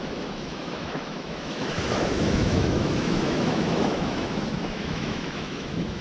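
Barents Sea surf washing in around the legs of someone wading, with wind buffeting the microphone. A wave surges in about one and a half seconds in, is loudest for a couple of seconds, then eases back.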